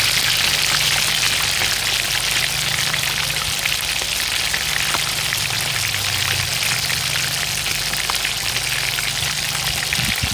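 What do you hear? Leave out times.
Breaded fish deep-frying in hot oil in a cast-iron skillet.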